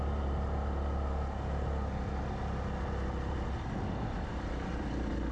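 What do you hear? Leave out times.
Yamaha Serow trail bike's single-cylinder four-stroke engine running steadily while riding along a dirt forest road, with a constant low hum.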